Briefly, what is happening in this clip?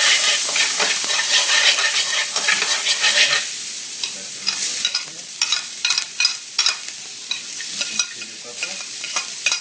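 Chopped garlic, bell pepper and chili stir-frying in hot oil in a metal wok. The oil sizzles loudly while tongs scrape and tap against the pan.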